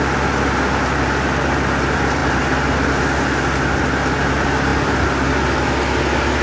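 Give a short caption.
Sonalika 75 HP tractor's diesel engine running steadily under load while pulling a 4-foot rotavator through the soil.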